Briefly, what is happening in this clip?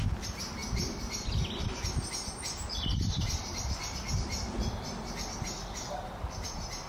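Outdoor woodland ambience: wind buffeting the microphone in low rumbling gusts.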